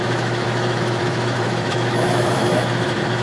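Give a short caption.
Small metal lathe running steadily with a low motor hum while single-point cutting a 3/8-inch fine thread, the tool fed straight in with the cross slide.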